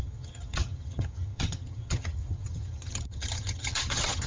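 Trading cards flicking as they are thumbed through one by one, four sharp clicks about half a second apart. Then, a little after three seconds in, a foil Panini USA Baseball Champions pack wrapper is torn open, a dense crackling rip.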